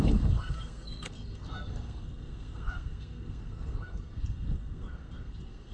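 Geese honking, a string of short upward-hooked calls repeating about once or twice a second, with a loud low rumble on the microphone near the start.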